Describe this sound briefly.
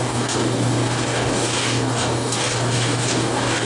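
Scattered knocks and bumps.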